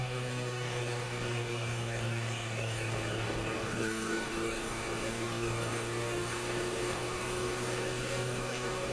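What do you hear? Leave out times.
Kawasaki Z900RS's inline-four engine running through a full-system exhaust while the motorcycle rides along, its note climbing slowly in pitch and stepping back down a few times. Heard inside a road tunnel.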